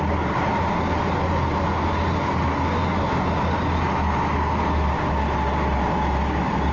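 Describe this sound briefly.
MTR Tung Chung Line K-Train running between stations, heard from inside the car.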